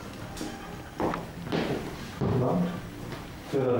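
Brief phrases of quiet, unclear speech, with a couple of sharp clicks from hairdressing scissors snipping through a held section of hair.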